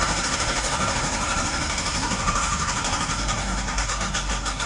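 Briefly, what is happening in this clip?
Norfolk Southern diesel freight locomotives passing close by, their engines running with a fast, even clatter.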